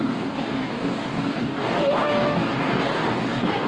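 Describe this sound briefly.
Steady hiss with a low hum from an old optical film soundtrack.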